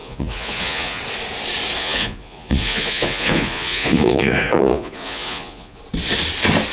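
A flat hand tool scraped across a damp sand-mix (deck mud) shower pan in about four long rasping strokes, knocking down a hump in the mortar bed to level it.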